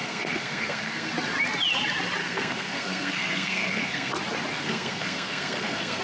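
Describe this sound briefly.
Steady rain falling through forest foliage.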